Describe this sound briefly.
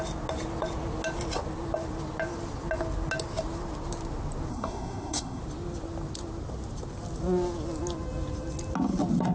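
Eating with a wooden spoon from a ceramic bowl: many sharp clicks and scrapes of spoon on bowl, over an insect buzzing on and off.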